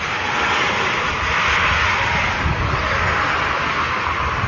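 Vehicle noise swelling and then easing off over a few seconds, over a low, uneven rumble.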